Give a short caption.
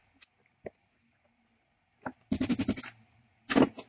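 Small metal parts of an antique Cutawl rotary jigsaw head being handled on a workbench.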